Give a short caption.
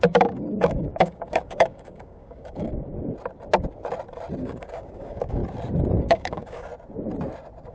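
Wind rushing over a model rocket's onboard camera as the rocket descends, with rattling knocks and scrapes from the airframe and camera mount.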